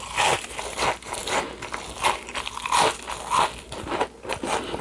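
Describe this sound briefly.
Crunching and chewing of a deep-fried, panko-breaded shrimp: a dense, irregular run of crisp crackles from the fried coating as it is bitten and chewed.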